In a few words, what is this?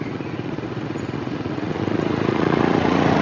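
motorcycle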